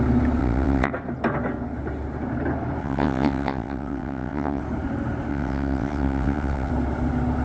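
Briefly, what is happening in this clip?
KATO excavator engine running steadily while the bucket digs in clay, with a few sharp knocks and clanks of the bucket against clods.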